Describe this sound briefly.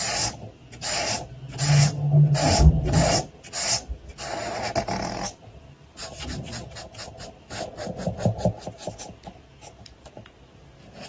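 Felt-tip marker scratching back and forth on paper while colouring in, faint.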